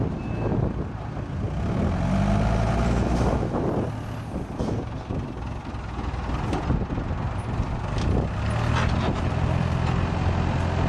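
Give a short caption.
Carelift telehandler's Cummins diesel engine running under load, its pitch rising and falling as the machine drives and works its boom.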